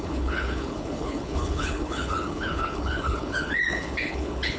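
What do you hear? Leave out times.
Cockatiel whistling in runs of short chirpy notes, four phrases with pauses between.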